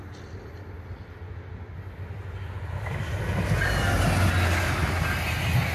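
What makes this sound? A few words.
train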